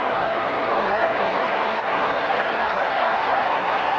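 Stadium crowd noise: a large football crowd cheering and clapping in a steady, even wash of sound.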